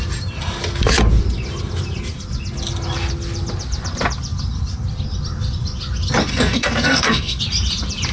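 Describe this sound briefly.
Hand tools clicking and clanking on the air dryer's metal fittings as they are fitted and tightened.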